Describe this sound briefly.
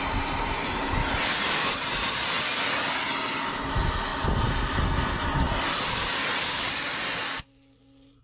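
Torch flame on copper refrigerant line joints of an evaporator coil, a loud steady hiss.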